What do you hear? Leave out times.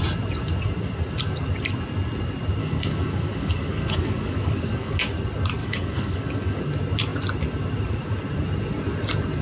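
Close-miked chewing of soft chiffon cake with cream, wet and steady, broken by scattered sharp clicks.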